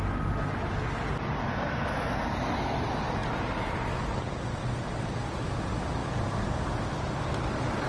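Car driving: steady engine hum and road noise.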